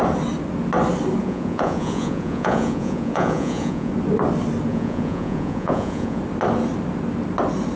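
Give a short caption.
Drawing lines by hand on a writing board.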